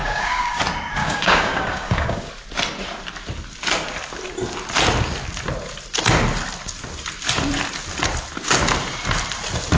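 Wet mortar being worked by hand and with a steel trowel in a plastic basin: irregular knocks and scrapes, about one a second.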